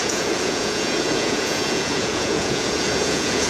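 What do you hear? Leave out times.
Passenger coaches rolling past at speed, their wheels rushing and rumbling on the rails.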